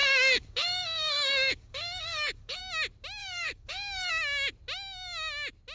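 Reese Outdoors Kenai Kryer predator call playing its first sequence: a string of loud, wavering, bleat-like distress cries, each dropping in pitch at its end, about one to two a second. The cries grow shorter and quieter toward the end.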